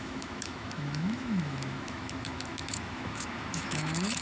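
A plastic straw stirring strawberry milkshake powder into milk in a plastic cup: a string of light, irregular clicks and taps as the straw knocks and scrapes against the cup.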